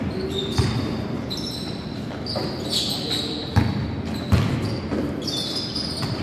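Basketball bouncing on a hardwood gym floor, a handful of separate dribbles echoing in the hall, with short high squeaks of sneakers on the court between them.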